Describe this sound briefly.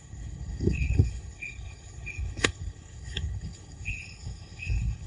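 Forest insect ambience: a steady high-pitched insect drone with short chirps repeating in runs, over a constant low rumble.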